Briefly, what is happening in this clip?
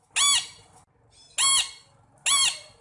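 A parrot squawking over and over.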